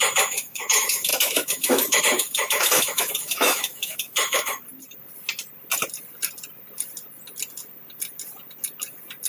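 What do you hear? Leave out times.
A steel wrench clinking on the wheel nuts of a tractor's rear wheel: scattered single clanks and clicks.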